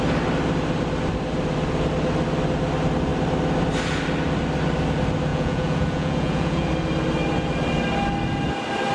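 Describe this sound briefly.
Kobe Municipal Subway 1000 series electric train pulling out of a station. A steady hum gives way to a rising whine as it picks up speed, over a steady rumble of wheels on rail.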